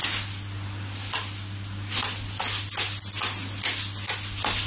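Sharp clicks or taps: two in the first couple of seconds, then coming faster at about two to three a second, over a faint steady low hum.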